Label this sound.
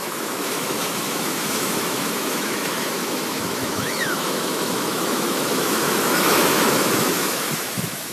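ocean waves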